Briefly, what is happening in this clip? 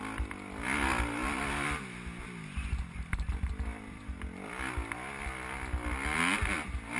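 Motocross bike engine heard from a camera mounted on the bike during a lap. It revs up and drops back over and over as the rider accelerates, shifts and rolls off for corners.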